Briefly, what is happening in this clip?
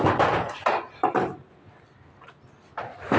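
Metal parts and tools clattering, knocking and scraping against a sheet-metal floor as a hydraulic control valve block is taken apart by hand.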